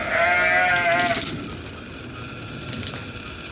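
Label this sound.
dog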